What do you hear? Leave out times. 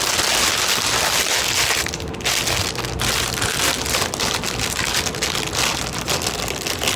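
Plastic bags crinkling and rustling while jewelry is handled, almost without pause for the first two-thirds.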